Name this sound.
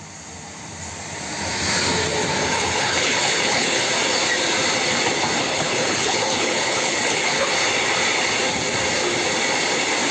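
freight train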